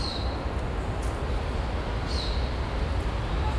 Parque - Tenente Siqueira Campos - Trianon - Rua Peixoto Gomide, 949 - Cerqueira César, São Paulo - SP, 01409-001, Brasil - Silencio e contraste
O local e uma passagem com pouco fluxo de pessoas e bastante arvores, foi utilizado um gravador tascam dr-40 fixado em um tripé.
- Cerqueira César, São Paulo - SP, Brazil